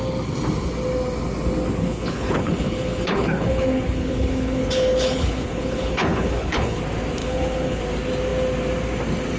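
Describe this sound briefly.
Kobelco hydraulic excavator running with a steady low drone and whine while its bucket digs into stony soil.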